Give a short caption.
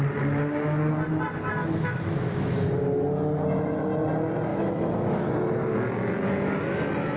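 A stream of motorcycles running past on the road, several engines at once with their pitches overlapping and slowly rising and falling.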